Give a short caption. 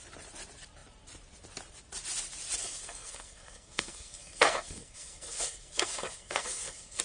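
Plastic wrapping rustling and crinkling in irregular bursts as a new plastic mixer-grinder body is unpacked and handled.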